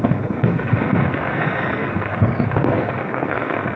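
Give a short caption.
Fireworks shells bursting in a string of sharp bangs, irregularly spaced.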